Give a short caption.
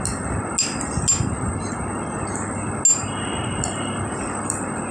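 Steel fork clinking and scraping against a bowl while mashing boiled eggs: irregular sharp clicks, about ten.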